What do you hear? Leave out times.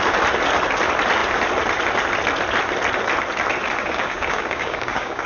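An audience applauding, many hands clapping together.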